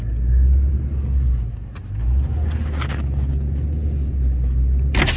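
Pickup truck engine running, a low steady rumble heard from inside the cab.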